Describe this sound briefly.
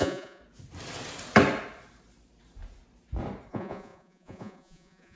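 Stoneware crocks being picked up, shifted and set down on a wooden bench and hardwood floor: a long run of irregular ceramic knocks and scrapes, more than a dozen separate clunks.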